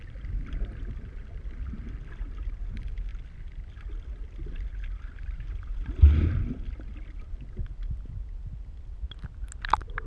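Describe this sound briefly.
Muffled underwater sound picked up by a submerged camera while snorkeling: a steady low rumble of moving water.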